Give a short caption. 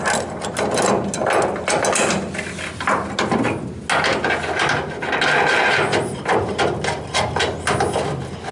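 DeWalt 20V cordless impact driver running in several short bursts, driving a bolt into a steel bracket.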